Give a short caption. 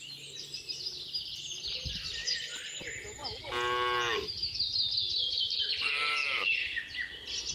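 Cattle mooing.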